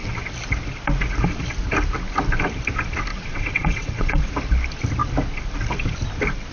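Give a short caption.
Paddles stroking through the water of a two-person outrigger canoe, with water sloshing and slapping against the hull. Sharp, irregular knocks and splashes sound over a steady low rumble.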